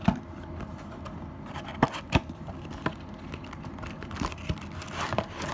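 Cardboard box and paper packaging of a wax-strip hair-removal kit being opened and handled: scattered sharp clicks, crinkles and rustles as the box is worked open and a paper leaflet and the strip packet are pulled out.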